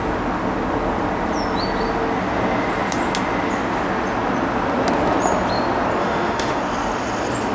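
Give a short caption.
Steady outdoor background noise with a few short, high chirps from small birds scattered through it. Three sharp clicks stand out.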